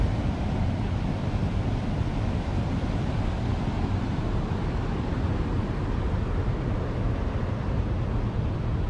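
Steady rush of a muddy waterfall and rapids running full after heavy rain.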